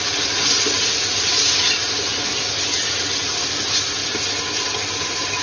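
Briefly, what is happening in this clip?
Raw chicken pieces frying in hot oil with browned onions in an aluminium pressure cooker, a steady sizzle as they are stirred with a spatula. The chicken's own water is cooking off in the oil.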